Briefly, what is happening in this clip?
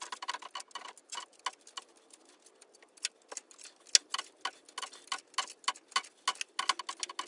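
Rapid small metallic clicks and rattles from an old steel road bike's headset and fork being worked loose by hand.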